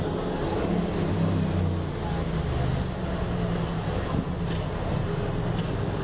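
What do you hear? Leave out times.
Steady city traffic and road noise heard from the open top deck of a moving double-decker tour bus.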